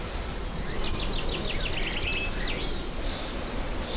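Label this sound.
bird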